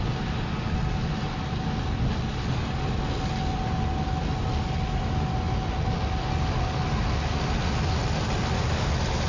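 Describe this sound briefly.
Combine harvesters running while cutting wheat.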